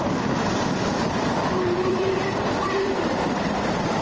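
Steam locomotive hauling a train of coaches past at speed, a steady loud rush of exhaust mixed with the clatter of wheels on the rails.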